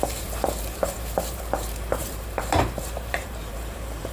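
A metal spoon knocking and scraping against a steel pan as sautéed onion and tomato are emptied out of it: a string of sharp clinks, about two or three a second for the first two seconds, then a few more, more spaced out.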